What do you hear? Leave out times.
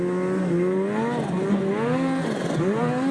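Two-stroke mountain snowmobile engine running at high revs, heard on board while climbing.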